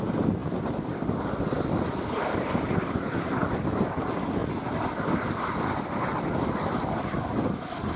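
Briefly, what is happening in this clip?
Steady rush of wind buffeting the microphone at an open carriage window, mixed with the train's running noise and the working of the AD60-class Beyer-Garratt steam locomotive 6029 at the head of the train.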